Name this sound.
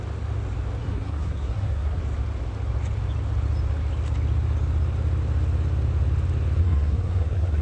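stream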